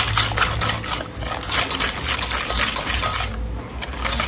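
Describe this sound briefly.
Eggs and sugar being beaten by hand in a bowl, the utensil clicking rapidly and steadily against the bowl, with a few brief pauses.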